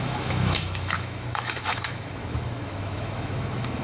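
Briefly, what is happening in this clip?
Spring-loaded desoldering pump (solder sucker) snapping as it is fired to suck solder off potentiometer pins.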